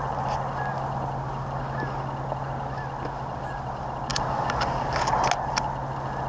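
Geese honking in the distance, many calls blending into a steady chorus. A single sharp click comes about five seconds in.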